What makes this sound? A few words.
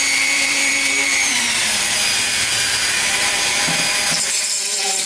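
rotary tool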